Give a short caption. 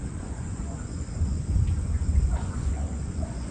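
Evening insect chorus, crickets trilling steadily at a high pitch, with scattered faint chirps.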